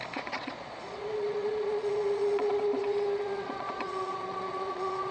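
White wolf howling: one long howl held at a steady, even pitch, starting about a second in. A few light clicks come just before it.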